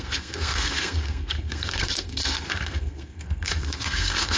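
Pages of a thick paper planner being flipped through by hand: a quick run of crisp papery flicks and rustles.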